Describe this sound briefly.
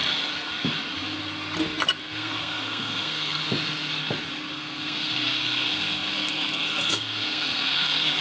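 Countertop blender running steadily, puréeing a papaya, ginger and ice smoothie.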